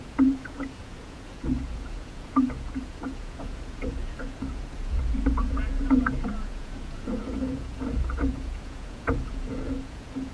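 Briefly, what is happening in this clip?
Water sloshing and splashing against a boat's hull beside its paddle wheel, in irregular small slaps over a low rumble, with no engine running.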